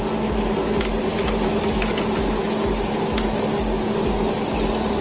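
Steady low hum with a hiss, with a few light taps as cooked sausage and potatoes are moved around by hand in an aluminium foil tray.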